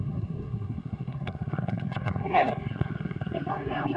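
Motorcycle engine running steadily under way, a fast even pulsing, with wind on the microphone. A brief loud sound falling in pitch comes about two and a half seconds in, and a woman starts speaking near the end.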